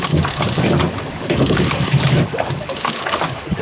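Fishing reel working under load as a hooked fish is fought on a bent rod: its gears and drag click and whir in uneven surges.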